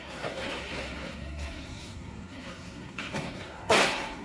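A plastic spoon scraping and tapping as turmeric powder is scooped and spread over raw fish in a plastic basin, with a louder knock about three and a half seconds in.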